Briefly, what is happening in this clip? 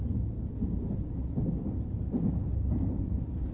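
Cabin noise of a KTX train running along the line.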